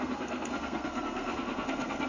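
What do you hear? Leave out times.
The 'King Arthur' class steam locomotive 30777 Sir Lamiel approaching while working hard up the gradient, heard as a steady train rumble.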